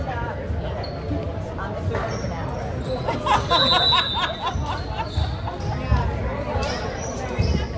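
Players' and spectators' voices echoing in a school gymnasium during a volleyball match. About four seconds in comes the loudest sound, a short, shrill, fluttering whistle blast, typical of a referee's pea whistle signalling a serve. A few sharp knocks of ball or shoe on the hardwood follow.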